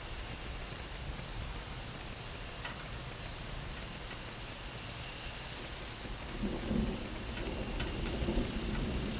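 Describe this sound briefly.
Crickets chirping steadily in a fast, even pulse.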